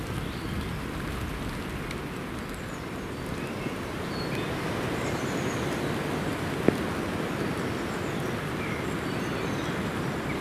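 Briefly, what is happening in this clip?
Steady gentle rain falling in woodland.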